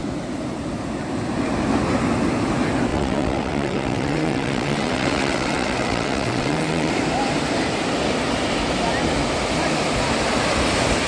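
Ocean surf breaking and washing up a sandy shore, a steady rushing noise, with wind rumbling on the phone's microphone. Faint voices come through now and then, and there are a few sharp clicks right at the start.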